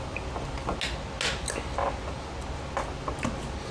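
Sharp clicks and smacks of someone drinking from a plastic sports-cap water bottle, about five in all, the loudest about one and a half seconds in.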